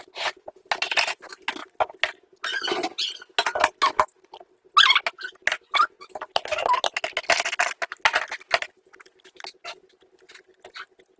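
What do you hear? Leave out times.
A person eating rice and sautéed vegetables by hand, close to the microphone: chewing and lip smacking, heard as many small clicks and smacks in quick succession. A faint steady hum runs underneath.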